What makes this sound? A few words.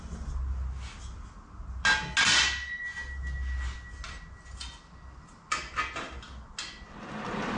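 angle grinder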